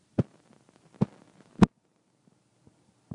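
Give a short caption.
Close-up handling noise on a phone microphone: scattered soft knocks and clicks.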